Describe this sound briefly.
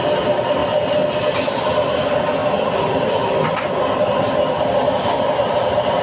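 High-output gas wok burner running at full flame, a loud steady roar, with food sizzling in the hot wok and a few sharp clinks of a metal ladle against the wok.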